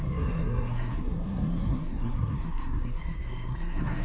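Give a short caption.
Stock 2014 Ford Fiesta ST's turbocharged 1.6-litre four-cylinder, heard from inside the cabin, with the revs rising and falling as the car is driven hard through an autocross course. The Bridgestone RE-71R tyres squeal through the corners.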